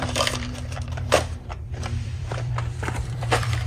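Cardboard boxes and a clear plastic package rustling and clicking as they are pulled from a shelf and handled, with scattered light clicks and one sharper click about one and a half seconds in. A steady low hum runs underneath.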